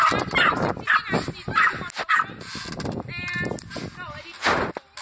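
A dog barking repeatedly in short, sharp barks, with a drawn-out yelping call about three and a half seconds in.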